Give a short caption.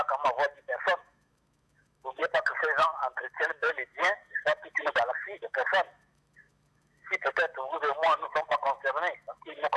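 A caller's voice over a telephone line, thin and narrow-sounding, speaking in phrases separated by short pauses.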